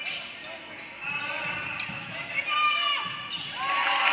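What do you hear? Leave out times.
Live game sound in a gymnasium: a basketball being dribbled on the hardwood court under players' and spectators' shouting. Several short louder bursts of crowd noise come through.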